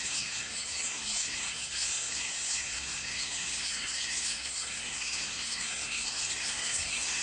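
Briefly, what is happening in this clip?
A flock of common starlings chattering together: a steady, dense mass of overlapping clicks and high whistles.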